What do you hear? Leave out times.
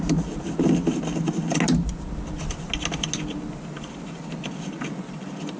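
T20 Torx screws being backed out of the sun visor mount above the windshield with a hand driver.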